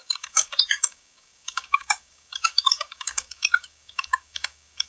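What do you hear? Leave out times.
Computer keyboard typing: quick, irregular keystroke clicks in short runs separated by brief pauses.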